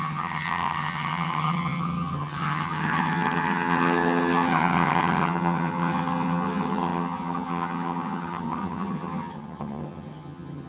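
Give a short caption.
BMW E90 3 Series drifting: the engine held at high revs, rising and falling with the throttle, under a continuous loud tyre squeal.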